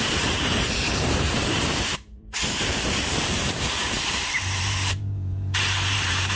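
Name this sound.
air blow gun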